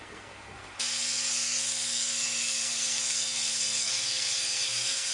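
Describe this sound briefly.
Angle grinder with an abrasive cut-off disc, held in a small chop-saw stand, cutting through a metal tube.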